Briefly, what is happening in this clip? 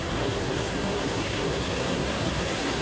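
Freight cars (covered hoppers and tank cars) rolling past close by: a steady, loud noise of steel wheels running on the rails.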